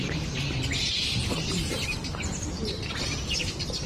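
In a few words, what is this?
animal calls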